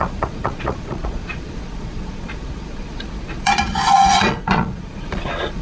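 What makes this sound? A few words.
dishes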